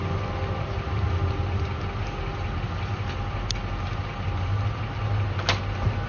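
Pickup truck engine idling steadily with a low hum, with two short sharp clicks about three and a half and five and a half seconds in, as the boat trailer's winch and bow strap are handled.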